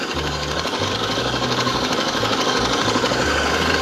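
Electric food processor motor running, its blade whirring through egg yolks as oil is streamed in to emulsify mayonnaise; the whir grows slowly louder.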